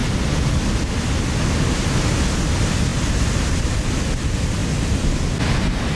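Steady roar of ocean surf breaking, with wind rumbling on the microphone.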